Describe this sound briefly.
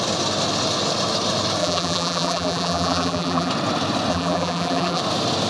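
Yanmar YH850 rice combine harvester running steadily while harvesting, its engine and threshing machinery giving one loud, unbroken mechanical drone.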